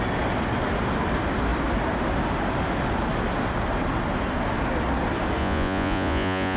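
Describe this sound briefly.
City traffic with buses passing close by: a loud, steady rush of engine and road noise.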